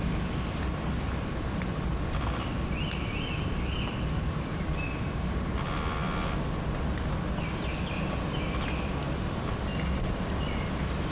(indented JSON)
{
  "title": "Dartington, Devon, UK - soundcamp2015dartington blackbird on hall in rain",
  "date": "2015-05-02 18:32:00",
  "latitude": "50.45",
  "longitude": "-3.69",
  "altitude": "55",
  "timezone": "Europe/London"
}